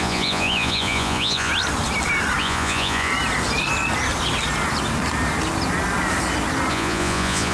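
Wild birds calling and chirping, many short quick notes one after another, over a low steady outdoor rumble.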